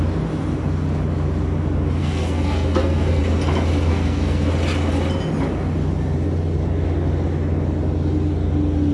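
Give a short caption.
Hydraulic pile-pressing machinery running steadily: a Giken Silent Piler's hydraulic power unit drones with a low hum while the piler presses a pile into the ground.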